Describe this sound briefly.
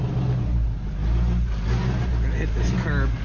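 A 2016 Duramax 6.6-litre V8 turbodiesel running steadily under light throttle as the pickup creeps forward, heard from inside the cab. Its turbo is destroyed and the exhaust is not connected to it, so the engine makes no boost and has no power.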